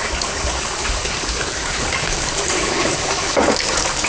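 Coconut milk trickling and dripping as grated coconut is squeezed by hand, with one sharp knock about three and a half seconds in.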